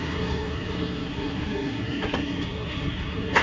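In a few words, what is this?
engine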